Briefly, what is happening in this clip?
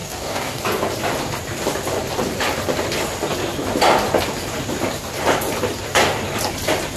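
Rain falling on a corrugated zinc roof: a steady patter.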